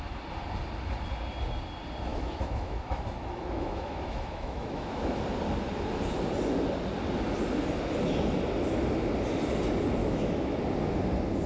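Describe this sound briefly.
Passenger railway coach rolling through a station during a shunting move, heard from inside the car.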